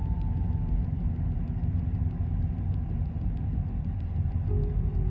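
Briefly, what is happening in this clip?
Truck engine running, a steady low rumble.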